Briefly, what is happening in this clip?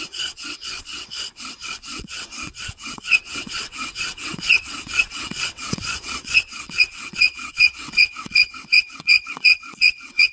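Bow drill at work: the wooden spindle turns back and forth in a fireboard notch under a corded bow, a rhythmic rubbing with a squeak on every stroke.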